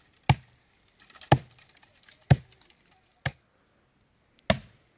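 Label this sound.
axe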